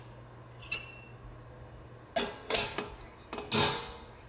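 Metal clinks and clanks from a stainless steel kettle and its lid being handled: several sharp knocks, each ringing briefly, the loudest about four seconds in.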